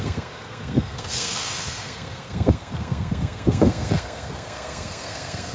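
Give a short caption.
Wind buffeting the microphone in irregular low thumps.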